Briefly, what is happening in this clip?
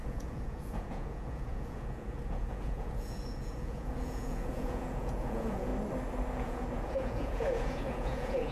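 SEPTA Market-Frankford Line train running on its elevated track, heard from inside the car as a steady rumble of wheels on rail.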